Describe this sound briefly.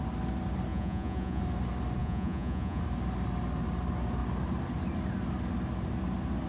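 JCB 3DX backhoe loader's diesel engine running steadily under digging load.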